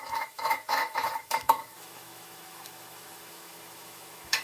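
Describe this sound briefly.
Small brass and steel parts of a model steam engine kit clinking and rattling as they are handled and screwed together. Two runs of quick metallic clicks with a ringing tone.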